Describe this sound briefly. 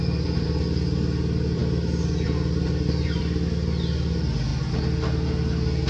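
A steady low engine hum made of several held tones, which shifts slightly late on, with many short high chirps over it.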